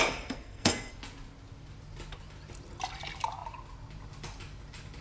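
Plastic and metal dishware clattering a few times as things are pulled from a dish rack, then tap water running into a drinking glass.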